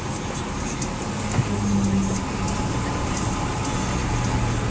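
Ford F350's 6.4-litre Power Stroke V8 diesel running, heard from inside the cab as a steady low drone. A click about one and a half seconds in is followed by a stronger, louder engine note.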